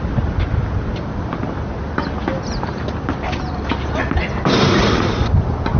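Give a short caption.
Tennis being played on a hard court: irregular sharp pops of a racket striking the ball and the ball bouncing, over a low outdoor rumble.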